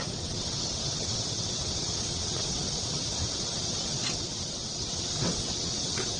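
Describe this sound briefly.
A few sharp clicks and knocks of metal engine parts handled on a workbench.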